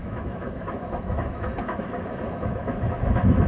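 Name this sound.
steam train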